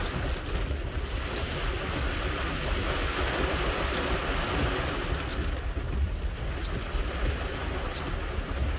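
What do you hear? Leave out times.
Heavy rain falling on a car's roof and windshield, heard from inside the cabin, over a steady low rumble of the car driving on a wet road.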